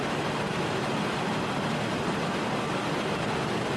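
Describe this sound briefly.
Steady factory-floor machinery noise: an even wash of hiss with no rhythm, tone or break.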